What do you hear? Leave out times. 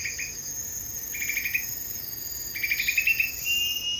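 Forest insects calling.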